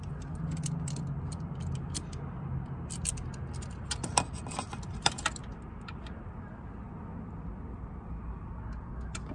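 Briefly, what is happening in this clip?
Scattered metal clinks and clicks of a socket wrench working loose the 10 mm bolts on a vehicle speed sensor, some in quick clusters, over a low rumble.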